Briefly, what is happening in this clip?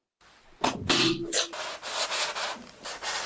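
Kitchen handling sounds: a few sharp clicks and scraping.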